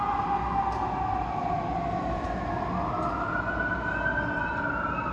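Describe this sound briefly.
Fire truck siren wailing.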